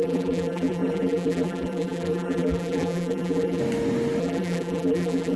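Steady machine hum: one constant mid-pitched tone over a low rumble. A faint click comes about four seconds in.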